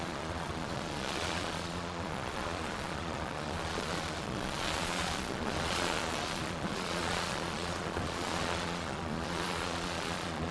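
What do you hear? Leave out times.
Wind buffeting the microphone over rushing water and waves, with the low steady hum of boat engines underneath.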